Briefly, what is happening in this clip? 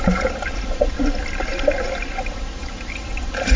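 People jumping into a swimming pool one after another, heard from a camera underwater.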